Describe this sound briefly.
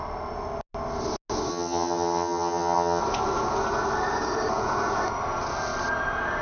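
Loud, continuous mechanical rumble with sustained whining tones running through it, broken by about eleven sudden, brief silent dropouts.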